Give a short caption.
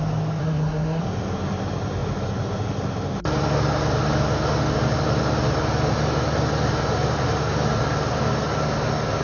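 Blender motor of a Monsieur Cuisine Connect kitchen robot running steadily while puréeing soup in its steel jug.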